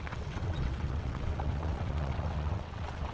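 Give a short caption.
Low, steady diesel rumble from a river car ferry and a semi-truck driving off it up the gravel ramp.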